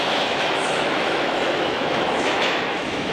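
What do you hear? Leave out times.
Toronto subway train pulling out of the station and running into the tunnel: a loud, steady rumble and rattle of steel wheels on the rails.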